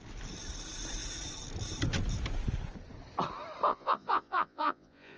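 A hooked tarpon thrashing and splashing at the surface right beside a kayak, with a steady high hiss of water and reel over it. About three and a half seconds in comes a rapid string of short, loud excited vocal bursts.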